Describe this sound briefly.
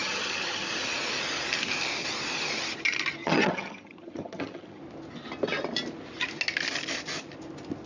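Aerosol spray paint can hissing in long steady sprays.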